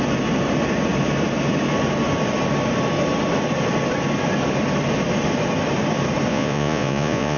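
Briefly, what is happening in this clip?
Steady drone of a C-17 Globemaster transport plane heard inside its cargo hold: engine and air noise at an even level, with a faint steady tone above it.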